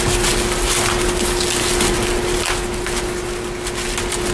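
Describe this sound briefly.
Kittens pawing, scrabbling and tugging at a paper pad on a crate floor: irregular crinkling and rustling with sharp little crackles. A steady hum sits underneath.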